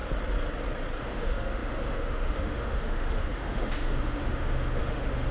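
Street traffic: a vehicle engine running nearby, heard as a steady low rumble.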